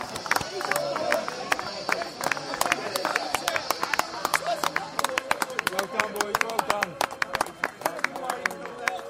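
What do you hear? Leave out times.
Footballers shouting and cheering together in celebration close to the microphone.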